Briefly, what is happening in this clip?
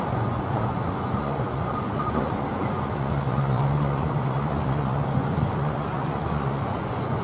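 Diesel-hauled freight train rolling past: a steady rumble of wheels on rail.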